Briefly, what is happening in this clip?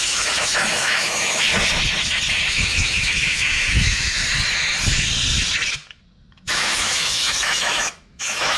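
Compressed-air blow gun hissing in long blasts as it blows the cleaning water out of carburetor parts after an ultrasonic bath.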